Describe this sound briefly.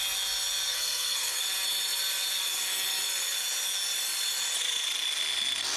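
Angle grinder with a thin cutting disc running and cutting into a block of ice: a steady high whine whose pitch dips and recovers several times as the disc bites into the ice under load.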